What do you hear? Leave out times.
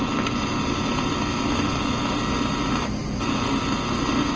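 Steady electrical buzz and hiss.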